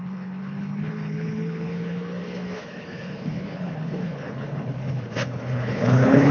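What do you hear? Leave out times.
Rally car approaching on a gravel stage.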